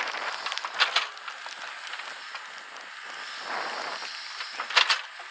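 Mini excavator bucket working loose soil and stones: dirt crunching and crumbling, with two sharp knocks, about half a second in and again about four and a half seconds in.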